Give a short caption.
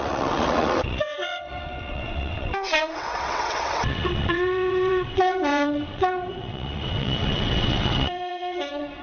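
British railway locomotive horns and whistles sounding one after another in a string of separate clips. Most are short blasts that step between pitches.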